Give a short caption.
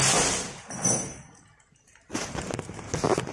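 Phone microphone handling noise as the phone is moved against a hoodie.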